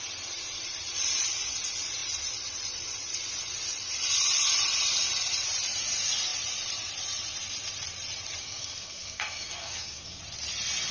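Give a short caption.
Suji appe batter sizzling as spoonfuls drop into the hot, oiled cavities of an appe pan. The sizzle swells each time a fresh spoonful goes in, with a few sharp clicks along the way.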